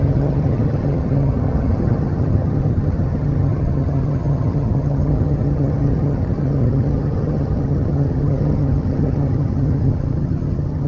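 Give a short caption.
Rotax 582 two-stroke engine of an X-Air microlight running with its propeller turning, with air rushing past.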